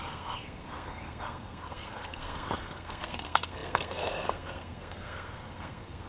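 Climbing gear on a harness clinking, with a few sharp metallic clicks about two and a half to four seconds in, over the faint rustle and scuff of a climber's hands and body moving on the rock.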